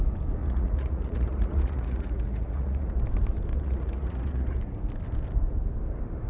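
Strong wind rumbling heavily and unevenly. Irregular sharp clicks and creaks run over it and stop near the end.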